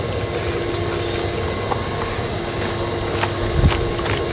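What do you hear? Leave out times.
Steady hum of a pool's circulation pump running.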